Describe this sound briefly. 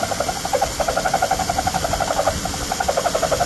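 Cordless DeWalt drill spinning a small bit down in a roof-rack bolt hole, grinding out leftover adhesive at the edge of the hole around the bolt.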